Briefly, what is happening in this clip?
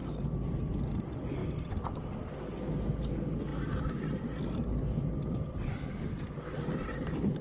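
Jet ski engine idling steadily, under a haze of water and wind noise.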